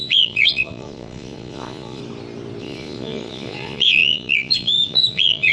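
Oriental magpie-robin singing: rapid runs of loud, sliding whistled notes, broken by a quieter pause of a couple of seconds before a second run starts about three and a half seconds in.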